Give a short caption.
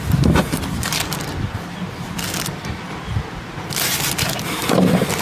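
Scattered handling noises while an oil filter is fitted: soft rustling of plastic wrapping and several light clicks and knocks.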